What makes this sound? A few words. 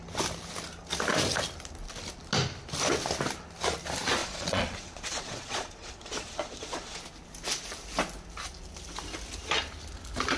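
footsteps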